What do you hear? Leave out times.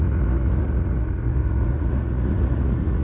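Hero Destini 125 scooter's single-cylinder 124.6 cc air-cooled four-stroke engine at full throttle, accelerating hard from a standstill. The engine note holds steady while wind noise on the microphone builds.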